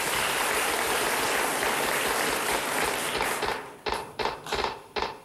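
Studio audience applauding, a dense patter of clapping that thins out in the last two seconds into a few scattered separate claps.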